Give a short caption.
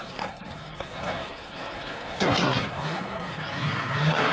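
A few sharp clicks and knocks.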